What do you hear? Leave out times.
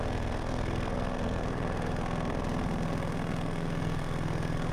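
Helicopter in flight heard from inside the cabin: loud, steady rotor and engine noise.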